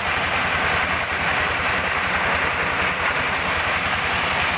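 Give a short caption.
Diesel-engine-driven corn sheller running steadily under load as cobs are fed in, shelling the kernels: a constant, dense mechanical din with a fast, even pulse.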